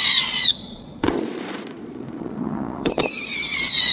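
American Glory 6-inch canister shells fired from a mortar tube, each with a loud whistling tail. A whistle already sounding cuts off just under half a second in, and the shell bursts with a sharp bang about half a second later. A second shell launches about two and a half seconds in with two quick cracks, and its whistle runs about a second, wavering and dropping slightly in pitch before it stops.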